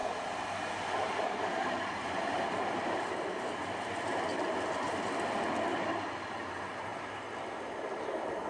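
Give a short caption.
Alstom Citadis Dualis tram-trains going by on the electric line, with a steady motor whine and the clack of wheels over rail joints.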